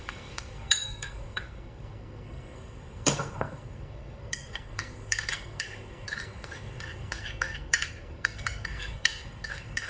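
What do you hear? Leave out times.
Repeated clinks, taps and scrapes of a metal spoon against small ceramic bowls as measured spices and sauces are scraped out into a mixing bowl.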